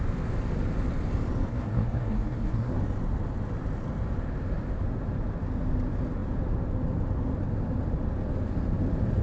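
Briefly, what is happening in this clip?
Steady road noise of a car driving, heard from inside the cabin.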